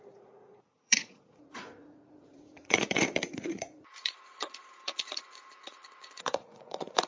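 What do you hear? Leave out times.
Restocking handling sounds: a series of small clicks and knocks of plastic and glass, with rustling.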